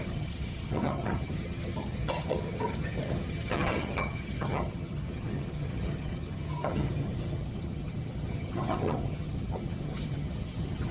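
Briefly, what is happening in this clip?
Squid rings frying in hot fat in a frying pan, sizzling steadily, while a wooden spoon stirs them, knocking and scraping against the pan at irregular moments.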